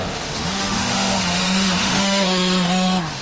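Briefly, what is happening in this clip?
Several mini dirt bikes riding past one after another, their small engines revving up and easing off again and again as the riders work the throttle.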